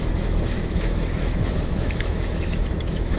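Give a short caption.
Steady wind buffeting the microphone over a low, even rumble, with a few faint scattered ticks.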